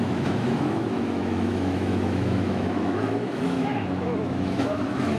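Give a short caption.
Several demolition derby vans' engines running and revving as the vans push and ram one another.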